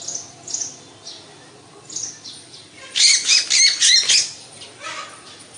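A small songbird calling: a few faint high chirps, then a little after three seconds in a loud quick run of about six sharp chirps, each falling in pitch.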